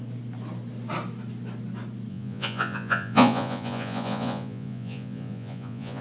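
Chow Chow mix puppy's claws clicking and scrabbling on a hard tile floor as it moves about, with a quick run of clicks and then a louder knock about three seconds in, over a steady low hum.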